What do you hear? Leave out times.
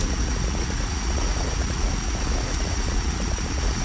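Steady low electrical hum with hiss and a faint high-pitched whine.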